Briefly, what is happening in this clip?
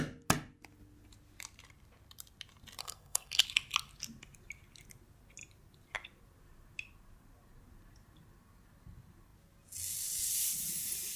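Brown eggs cracked and their shells pulled apart by hand, with sharp cracks and shell crunching, the whites separated into a glass bowl, several times over.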